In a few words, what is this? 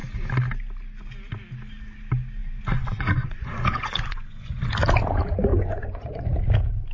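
water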